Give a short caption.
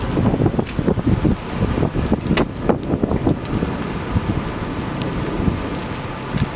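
Storm wind buffeting the microphone over a steady hiss of rain.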